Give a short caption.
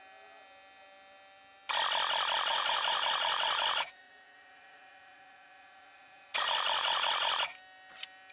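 Electric fuel pump running with a steady whine, pushing fuel through a freshly installed injection pump on a Ford 6.9L IDI diesel to prime the air-bound fuel system.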